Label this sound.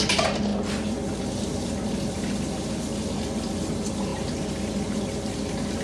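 water tap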